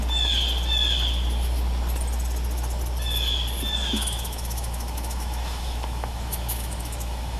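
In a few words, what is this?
bird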